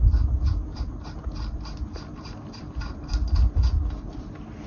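Light, rapid metallic clicking with handling knocks as a 14 mm nut is worked by hand onto the crankshaft thread at the centre of a scooter engine's magneto rotor. The sound cuts off abruptly near the end.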